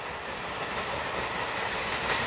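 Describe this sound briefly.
Passenger express train running past at speed close by, its coach wheels clattering rhythmically over the rail joints.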